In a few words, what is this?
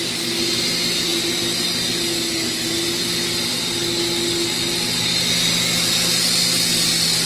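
RC helicopter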